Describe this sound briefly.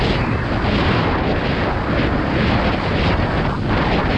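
Yamaha TW200's air-cooled single-cylinder four-stroke engine running under way, its pitch rising and falling as the throttle is worked.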